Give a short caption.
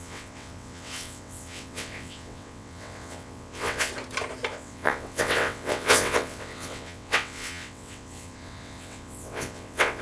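Scattered plastic and metal clicks, taps and knocks as the carousel tray assembly of a five-disc CD changer is handled and fitted into its chassis.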